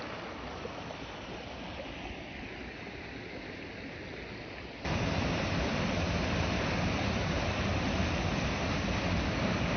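Shallow stream rushing and splashing over rock ledges in small rapids, a steady water noise that becomes suddenly louder about five seconds in.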